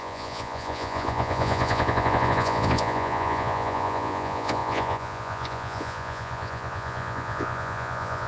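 An engine running steadily with an even, rapid pulse, swelling about one and a half to two and a half seconds in and then easing back.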